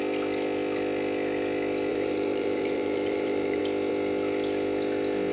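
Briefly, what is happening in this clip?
Small electric aquarium water pump running with a steady hum, with water trickling and splashing around it.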